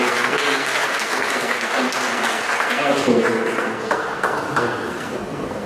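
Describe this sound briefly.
Audience applauding.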